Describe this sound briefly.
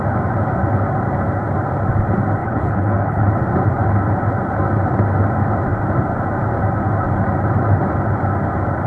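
Steady running and road noise of a vehicle driving along, a constant low drone with no rise or fall, heard through a dashcam microphone.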